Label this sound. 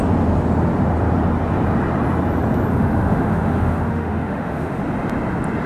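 traffic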